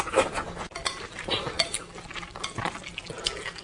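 Close-miked mouth sounds of eating saucy wide flat noodles: wet slurping and chewing, with a string of irregular smacking clicks.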